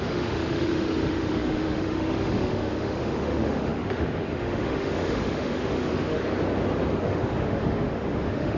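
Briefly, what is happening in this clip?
A BMW R 1150 RS's boxer twin running on the move under heavy wind noise on the microphone.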